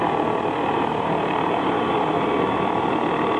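MD 520N NOTAR helicopter's turbine running steadily close by, a continuous mechanical drone with a high, steady whine.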